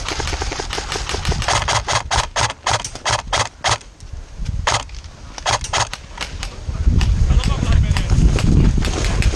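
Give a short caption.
Airsoft electric rifle (AK-pattern AEG) firing a string of single shots.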